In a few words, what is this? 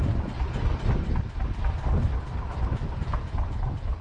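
boat engine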